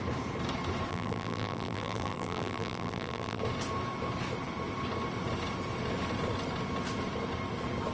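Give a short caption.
Riding inside a moving train car: steady running noise with a faint steady whine and scattered clicks of the wheels over the track.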